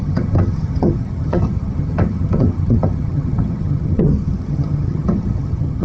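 Irregular metal clicks and knocks of a socket and extension being worked onto a rear shock mounting bolt, with one louder knock about four seconds in.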